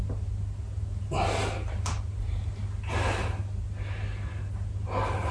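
A man breathing hard from push-ups: three heavy breaths about two seconds apart, with a short click between the first two and a steady low hum underneath.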